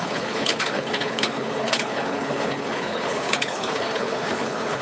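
Vintage electric tram running along street track, heard from inside the wooden-bodied car: a steady rumble of wheels and running gear with a scattering of sharp clicks and rattles.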